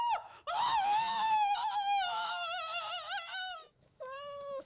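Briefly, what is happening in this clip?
A high-pitched voice screaming in four cries: two short screams, a long wavering wail.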